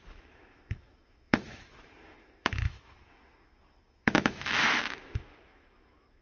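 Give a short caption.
Aerial fireworks shells bursting.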